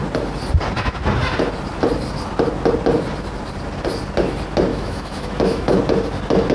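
A stylus pen writing on the glass of an interactive touchscreen display: faint, irregular strokes and light taps as letters are formed, with two soft low thumps, one about a second in and one near the end.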